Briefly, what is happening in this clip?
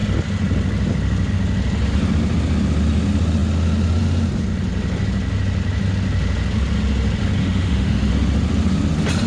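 KTM motorcycle engine running as the bike rides at low speed through a concrete parking garage, its pitch rising several times as it accelerates.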